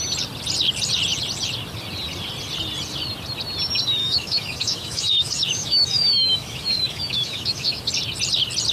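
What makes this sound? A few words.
bird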